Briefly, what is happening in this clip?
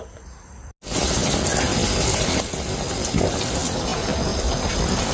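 A metal ladle clinks and scrapes now and then against a wok of simmering buttermilk sauce.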